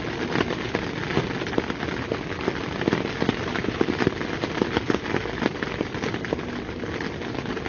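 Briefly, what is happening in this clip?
Heavy rain falling on a tent's fabric: a dense, steady patter of countless drops.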